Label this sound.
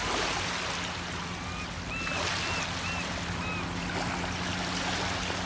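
waves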